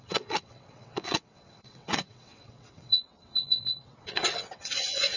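Electric steamer's touch control panel beeping: one short high beep, then three quick beeps as the cooking time is set, after a few sharp clicks and knocks. A rushing noise follows near the end.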